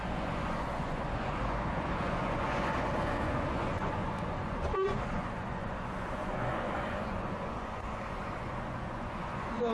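Steady road and engine noise from a truck driving on a motorway, with one short, loud horn toot about five seconds in.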